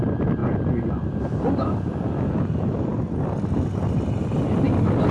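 A six-wheeled Brewster snowcoach's engine running loudly and steadily as the bus drives past close by.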